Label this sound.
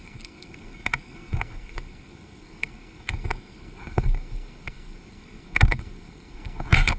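helmet camera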